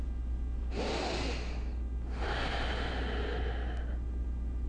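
A man's deep breath: a short inhale about a second in, then a longer, full exhale lasting nearly two seconds. This is the breath in and breath out that set up a diaphragm vacuum before the pulses.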